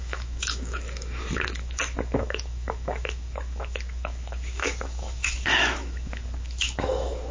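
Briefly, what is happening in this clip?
Mouth and throat sounds of someone drinking soda from a can: many sharp wet clicks and swallowing gulps.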